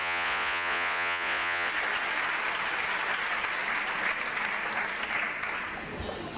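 Audience applauding steadily in a theatre, the applause thinning out near the end.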